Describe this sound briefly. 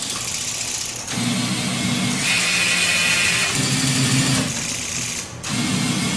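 Small electric motors and gear drives of a tabletop factory model whirring as its conveyors and robot arm run.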